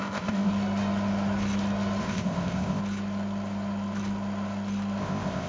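Electric drill motor running at a steady speed with a constant hum while its bit bores into a small metal part.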